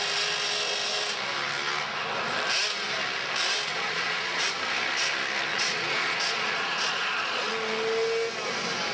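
Several small pit bike engines revving and running at once as the bikes ride around an indoor dirt track, the pitch rising and falling as riders throttle on and off, with the sound carrying through a large arena hall.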